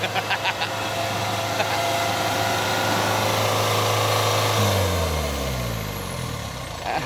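Engine of a tracked rice-hauling carrier running steadily as it drives across a harvested rice field. About four and a half seconds in, its pitch drops.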